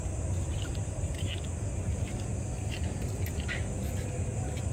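Night insects, crickets, trilling steadily in a high continuous chorus, over a low rumble of background noise and a few faint scattered ticks.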